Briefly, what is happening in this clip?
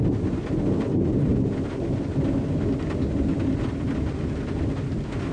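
Thunder heard from inside a vehicle's rear cargo area.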